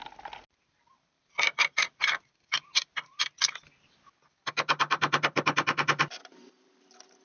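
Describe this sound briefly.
Sharp wooden clacks of small cut wood pieces handled on a wooden workbench: first a scattered run of loud clicks.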